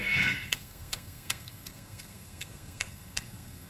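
A short spoken "yeah", then faint, irregular clicks, about eight in three seconds, from keys being pressed on a MacBook laptop.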